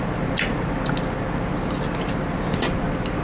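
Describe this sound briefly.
A few faint mouth clicks and smacks from eating shaved ice off a wooden spoon.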